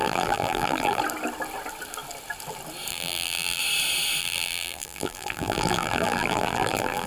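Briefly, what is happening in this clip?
Scuba diver breathing through a regulator underwater: a short hiss on each inhale.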